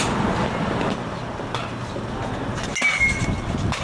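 Steady outdoor noise with a few light clicks. About three seconds in comes one sharp metallic ping that rings briefly, a hit in a baseball batting cage.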